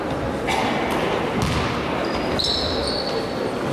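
Basketball bouncing and thudding on a wooden gym floor, a few sharp knocks that echo in the hall, with a short high squeak a little past halfway.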